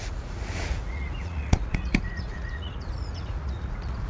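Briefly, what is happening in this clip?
Outdoor lakeside ambience.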